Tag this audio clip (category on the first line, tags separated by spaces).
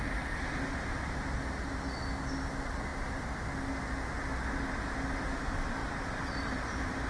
Soundscapes > Nature
modified-soundscape natural-soundscape alice-holt-forest artistic-intervention data-to-sound field-recording nature weather-data Dendrophone sound-installation raspberry-pi phenological-recording soundscape